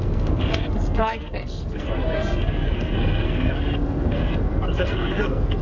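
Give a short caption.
Passenger van's engine and road rumble heard inside the cabin while driving, a steady low drone, with talking over it.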